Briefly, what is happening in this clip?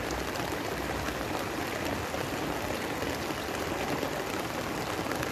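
Steady rain falling, an even hiss with no breaks, with a low rumble coming in now and then.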